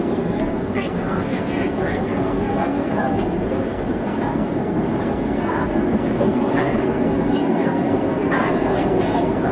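Steady running noise inside an ION light rail car (a Bombardier Flexity Freedom) in motion on its line, a continuous low rumble that grows slightly louder about halfway through.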